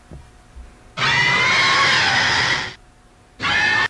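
A long, loud screeching monster cry lasting about two seconds, its pitch wavering up and down, followed near the end by a second, shorter screech. A few faint clicks from the toys being handled come before it.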